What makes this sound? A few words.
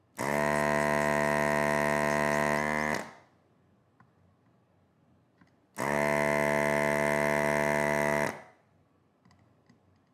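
desoldering gun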